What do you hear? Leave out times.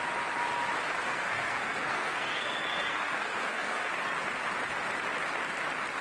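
Audience applauding, a steady round of applause.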